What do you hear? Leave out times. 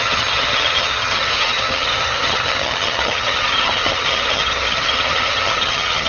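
Cordless drill running steadily, its bit boring calcium deposits out of the hose spout of a car's coolant outlet housing, with a steady motor whine.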